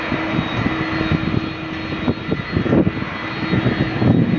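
General Electric CF6-80E1 turbofans of an Airbus A330-300 running at low taxi power: a steady jet whine with one held tone over a broad rush. Uneven low rumbling swells come and go under it.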